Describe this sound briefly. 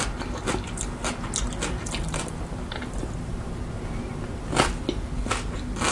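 Close-miked chewing of a mouthful of chopped raw salad: iceberg lettuce, red cabbage and peas in a creamy dressing.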